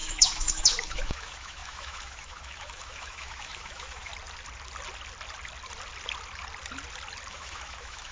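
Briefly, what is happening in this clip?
Small forest stream trickling steadily.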